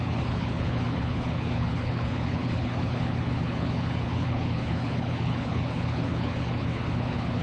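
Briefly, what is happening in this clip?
A steady, low mechanical hum with an even hiss over it, unchanging throughout.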